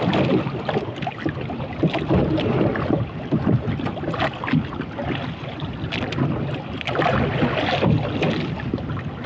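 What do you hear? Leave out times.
Wind buffeting the microphone and waves slapping against the hull of a small boat at sea, with irregular knocks and splashes.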